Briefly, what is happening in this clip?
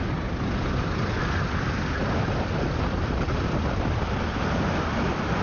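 Kart engine running hard under throttle, heard on board, with wind rushing over the microphone.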